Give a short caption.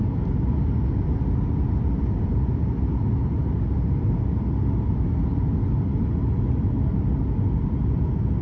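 Steady cabin roar of a Boeing 737 MAX 8 on final approach, heard from a window seat beside its CFM LEAP-1B engine: engine and airflow noise with a faint steady tone running through it.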